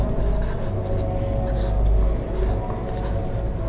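Marker pen writing on a whiteboard: faint, short scratchy strokes in small clusters, with pauses between them.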